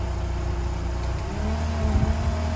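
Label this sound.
car engine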